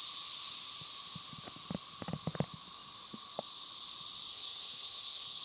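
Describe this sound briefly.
Chorus of 13-year periodical cicadas, Magicicada tredecassini.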